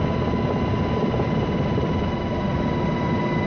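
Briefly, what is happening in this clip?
Helicopter in low flight: steady engine and rotor noise, with a constant high whine running through it.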